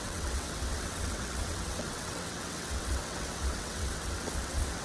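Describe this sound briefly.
Outdoor ambience: a steady, even hiss with wind rumbling on the microphone in uneven gusts.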